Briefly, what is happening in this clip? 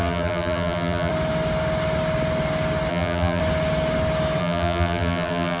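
A 2013 JCB 300W skid steer loader's 74 hp JCB diesel engine runs steadily as the machine drives and turns on gravel.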